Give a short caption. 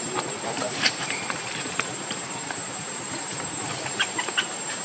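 Outdoor ambience: a steady, high-pitched insect drone with scattered small clicks and taps.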